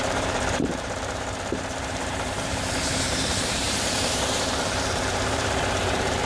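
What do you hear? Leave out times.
International semi truck's diesel engine idling steadily.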